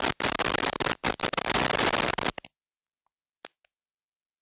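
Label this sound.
static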